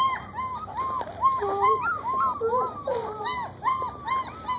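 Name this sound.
puppy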